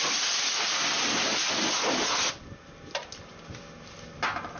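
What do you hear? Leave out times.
Pressure washer lance blasting a high-pressure water jet onto the caked dirt on a tractor's rear end: a loud, steady hiss.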